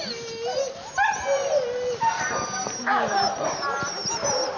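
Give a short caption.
A pack of harnessed sled dogs making an overlapping chorus of barks, whines and long gliding howls. This is the excited noise of sled-dog teams waiting in harness to run.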